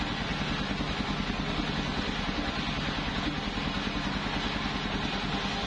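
Engine of a homemade mobile circular sawmill running steadily with an even pulse, with no wood being cut.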